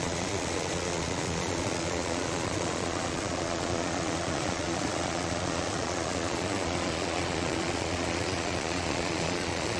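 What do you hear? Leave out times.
Steady, even rushing noise that holds at one level throughout, with no distinct events.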